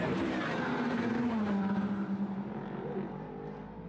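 A car engine going past at speed, its note dropping in pitch as it passes, then holding steady while slowly fading away.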